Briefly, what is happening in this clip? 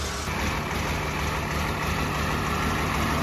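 The tractor puller's Ford diesel engine, which the owner takes for a 380 Ford Cargo engine with a big Bosch injector pump, running at idle.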